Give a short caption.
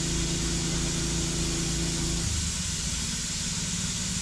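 VEVOR Cut 50 plasma cutter cutting steel: a loud, steady hiss from the torch with a low hum underneath.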